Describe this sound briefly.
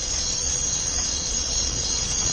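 Steady high-pitched chorus of insects chirping, in the manner of crickets, unbroken throughout.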